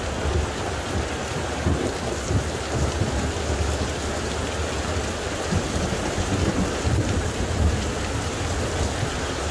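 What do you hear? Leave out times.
Heavy rain falling steadily in a thunderstorm.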